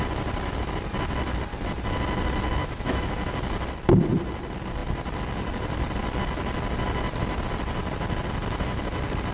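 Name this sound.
background noise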